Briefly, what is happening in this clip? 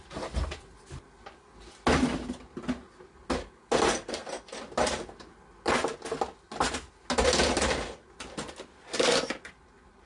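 Hard plastic containers, clear plastic packaging and computer parts being handled and set down on a wooden workbench: irregular clicks, knocks and rattles, with a few longer rustling scrapes of plastic.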